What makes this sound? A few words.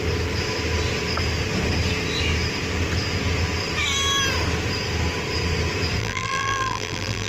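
cat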